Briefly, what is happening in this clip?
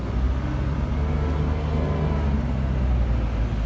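CAT 906H wheel loader's diesel engine running.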